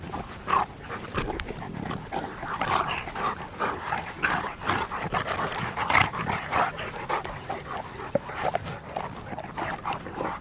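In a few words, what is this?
dog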